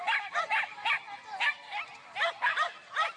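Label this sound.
dog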